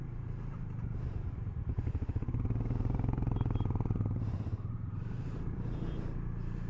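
Motorcycle engine running at low revs, its rapid firing pulses steady throughout, with a second motorcycle close alongside. The engine noise gets louder for a couple of seconds about one and a half seconds in.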